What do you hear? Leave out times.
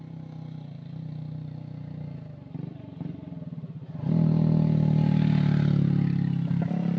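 A motor vehicle engine running steadily nearby.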